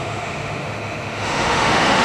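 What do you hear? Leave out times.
Diesel engine of a yellow on-track maintenance machine running as it moves off along the line.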